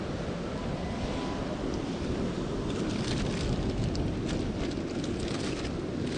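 Wind buffeting the microphone in a steady low rumble, with a plastic bag crinkling faintly as it is handled about halfway through and again near the end.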